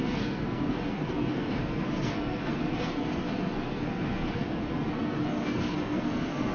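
Düsseldorf Airport SkyTrain, a suspended monorail car, running on its elevated track, heard from inside the car as a steady rumble. A faint falling whine comes in near the end as it slows into the Terminal C station.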